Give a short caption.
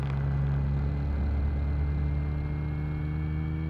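Multirotor drone's electric motors and propellers humming in flight, heard from the drone's own camera.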